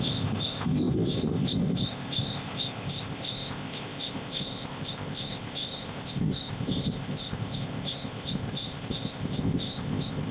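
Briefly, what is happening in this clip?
MAN CLA 26.280 concrete mixer truck running, its engine and turning drum giving an uneven low rumble that swells and fades several times.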